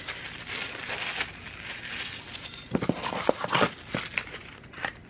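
Clear plastic bag crinkling and rustling as a herb grinder is handled inside it. About three seconds in come several sharp knocks and taps from handling a small cardboard box.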